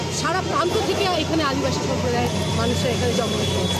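Several people's voices talking over one another, with a steady low hum underneath.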